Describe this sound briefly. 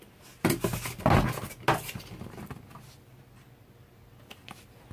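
Rustling, clicking and knocking of a cardboard box, plastic packaging tray and paper manual being handled during unpacking, in irregular bursts with quiet pauses between them.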